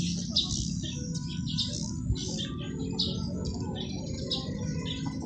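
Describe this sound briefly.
Small birds chirping over and over.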